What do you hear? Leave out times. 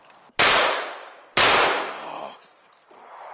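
Three shotgun shots fired at wood pigeons overhead.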